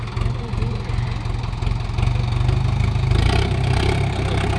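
Sonalika DI 750 III tractor's diesel engine running under load as it pulls against a braked tractor, with a steady low throb. About three seconds in it revs higher and gets louder.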